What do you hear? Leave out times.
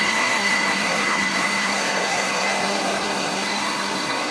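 Small electric motor on a homemade tire-to-syngas rig running steadily: a hum of many even tones over a steady rushing noise.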